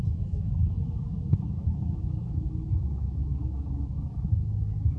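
Wind buffeting the microphone in a steady, uneven low rumble, with one sharp click about one and a half seconds in.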